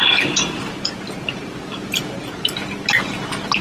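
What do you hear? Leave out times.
Eating sounds from boiled crawfish: quiet scattered cracks and clicks as the shells are peeled apart by hand, with chewing.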